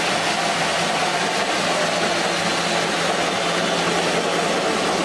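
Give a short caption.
Fein Grit GI150 belt grinder running with no workpiece: its electric motor and abrasive belt give a steady low hum over a broad hiss.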